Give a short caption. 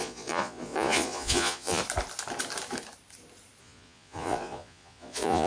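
Clear plastic blister tray and polythene bag crinkling and crackling in irregular bursts as a figure is pulled out and handled.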